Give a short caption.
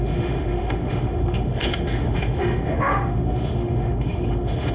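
Wet chewing and mouth sounds of eating a sauce-covered fried chicken wing: scattered small smacks and clicks.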